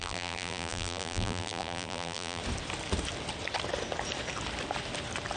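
Two puppies licking and chewing food scraps off a paper plate: irregular wet clicks and taps of tongues and muzzles against the plate, with a couple of dull bumps.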